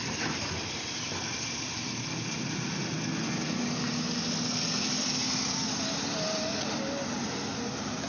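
Automated side-loader garbage truck's engine running, a steady low drone that grows louder and rises slightly in pitch about two and a half seconds in as the truck pulls away after its side arm has emptied a cart.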